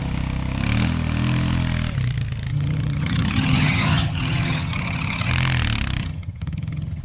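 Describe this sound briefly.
ATV (four-wheeler) engine revving up and down as it is ridden.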